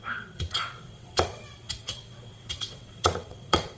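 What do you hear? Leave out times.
Kitchen knife chopping squash on a thick wooden cutting board: about a dozen sharp knocks at irregular intervals.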